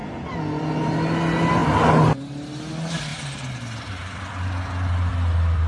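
Car engines revving, rising in pitch, cut off abruptly about two seconds in, then another car's engine picking up and settling into a low steady drone.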